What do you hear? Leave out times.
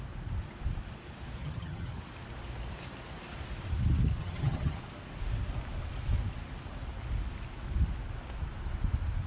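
Wind buffeting a handheld camera's microphone in uneven gusts, a low rumble that swells and fades.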